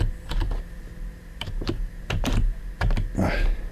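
Computer keyboard keys pressed in irregular, separate taps, a dozen or so clicks, as keyboard shortcuts for copying and pasting are tried.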